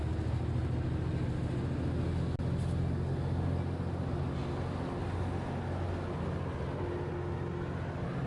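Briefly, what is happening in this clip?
Metrolink commuter train departing, its bilevel coaches rolling past with steady wheel and rail noise over a low hum.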